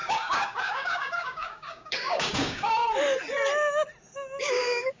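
A person weeping and laughing at once: high, wavering, broken laughter.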